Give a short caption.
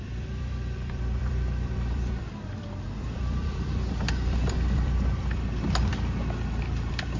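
Toyota 4Runner's engine running at low trail speed, heard from inside the cabin as the SUV crawls over a rocky dirt track.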